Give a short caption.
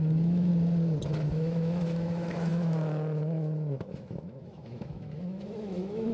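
Several rally cars driven flat out one after another on a loose gravel stage: engines revving high and dropping sharply at each gear change, with tyres scrabbling on the gravel.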